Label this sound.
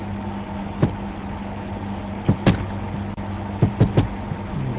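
hum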